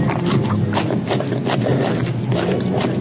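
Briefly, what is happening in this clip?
Close-miked mouth chewing of coconut worms (palm weevil larvae): a dense, irregular run of wet smacks, squelches and clicks.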